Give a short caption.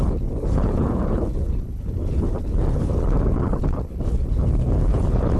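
Wind buffeting the camera microphone: a loud low rumble that surges and eases throughout.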